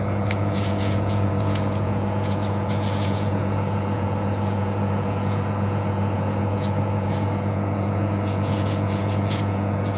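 A steady low hum, like a kitchen appliance running, with light crinkling and rustling from plastic food-prep gloves handling parsley and bread.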